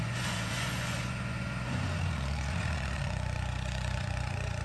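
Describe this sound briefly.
Diesel tractor engine running hard, its pitch dipping and climbing back several times as it works under load.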